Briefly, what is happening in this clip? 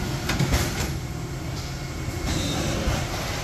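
Industrial thermoforming machine running.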